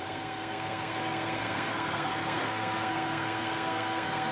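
Steady hum and hiss of a Miller Dynasty 350 TIG welding setup running while an AC arc burns on aluminum pipe, with a few faint steady tones and no sudden sounds.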